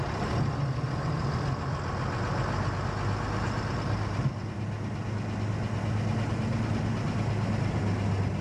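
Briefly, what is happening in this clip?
AEC 9.6-litre six-cylinder diesel engine of an RT double-decker bus running as the bus drives along, heard from the cab.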